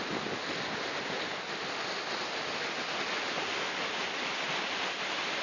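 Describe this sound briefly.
Waterfall pouring down a steep rock face close by: a steady, loud rush of falling and splashing water.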